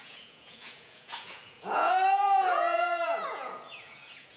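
Puppy whining for food: two long, pitched cries run together, each rising then falling in pitch, starting about two seconds in.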